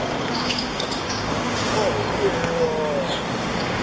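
Athletic shoes squeaking on a hard court during a football match, with a cluster of short sliding squeaks about two to three seconds in, over players' voices and steady background noise.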